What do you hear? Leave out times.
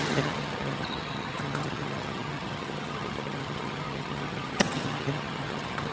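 Volleyball being struck hard in a large gym.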